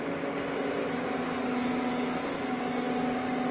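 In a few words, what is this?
excavator engine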